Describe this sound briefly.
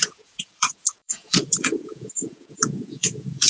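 Scattered, irregular clicks of a computer mouse and keyboard.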